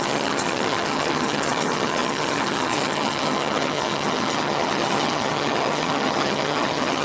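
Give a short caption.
Vertical ring-die biomass pellet mill and its inclined conveyor running steadily, producing pellets. The machine noise is loud and unbroken, with a steady hum in it.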